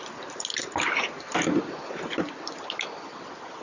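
Close-miked squishing and crackling of a fried chicken burger as it is squeezed and pulled apart by hand: soft wet sounds from the bun and sauce and crisp crackles from the breaded patty. The loudest crunch comes about one and a half seconds in.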